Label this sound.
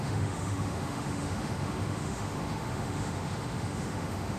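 bird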